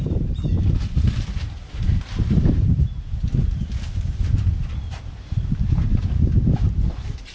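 Wind buffeting the microphone in uneven, rumbling gusts, with brief rustles and light knocks as a riding-mower sunshade's mesh screen is pulled over its frame.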